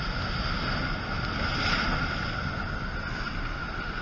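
Rough storm surf washing against a rocky shore, with one wave breaking about two seconds in, over a low rumble of wind on the microphone. A faint steady high whine runs underneath.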